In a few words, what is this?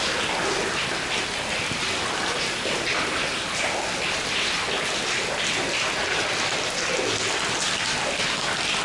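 rain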